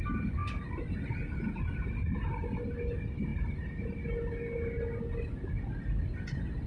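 Steady cabin noise of a jet airliner descending to land: a low rumble of engines and airflow, with a faint hum that comes and goes.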